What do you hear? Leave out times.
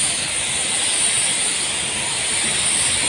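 Compressed-air spray gun with a gravity-feed paint cup spraying paint in a steady hiss.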